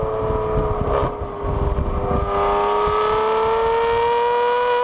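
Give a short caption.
Modified Aston Martin V12 Vantage S's 6.0-litre V12 exhaust, heard close up at the rear of the car, being driven hard. The engine note climbs and falls in repeated pulls.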